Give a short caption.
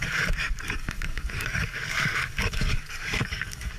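Sled scraping and rattling over snow at speed while towed behind a snowmobile, a constant run of irregular knocks and bumps mixed with wind on the microphone, and the snowmobile's engine running faintly ahead.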